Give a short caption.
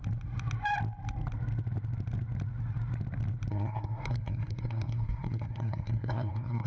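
Cyclocross bike ridden fast over grass and dirt, heard from a camera mounted on it: a steady wind rush and low rumble from the tyres, with constant rattling knocks as the bike hits bumps.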